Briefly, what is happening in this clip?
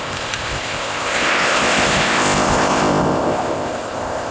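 Small sea waves breaking and washing up over a shingle beach.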